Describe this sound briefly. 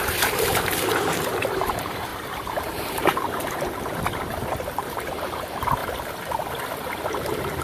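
Shallow stream trickling over stones.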